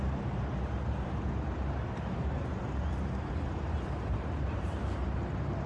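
Steady outdoor city ambience: an even, low rumble of distant road traffic with no distinct events.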